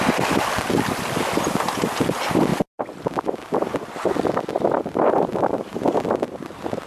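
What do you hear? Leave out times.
Water rushing and splashing against the hull of a small Marsvin double-ender sailboat under sail, with wind buffeting the microphone.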